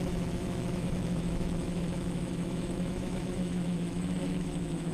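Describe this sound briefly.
Quadcopter motors and propellers humming steadily in flight.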